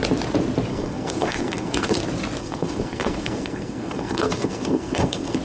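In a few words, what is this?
trading cards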